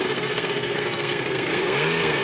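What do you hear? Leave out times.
Honda NSR250R MC18's two-stroke V-twin idling.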